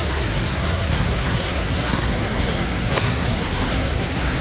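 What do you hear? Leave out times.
Steady rain falling through the forest.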